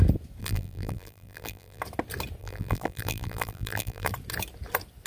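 Nikki carburetor's accelerator pump linkage worked by hand over and over: a run of light mechanical clicks, about three or four a second, after a low thump at the very start. This is a bench test of the accelerator pump, pumping fuel through to check that it squirts.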